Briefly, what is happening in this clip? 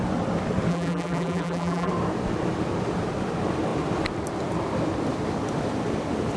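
Steady rush of water pouring through a spillway, an even unbroken noise.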